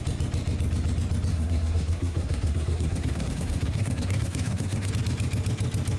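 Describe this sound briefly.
A 1979 Honda CB400T's air-cooled parallel-twin engine idling steadily.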